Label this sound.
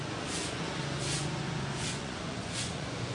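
broom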